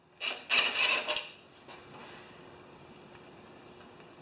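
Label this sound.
cordless drill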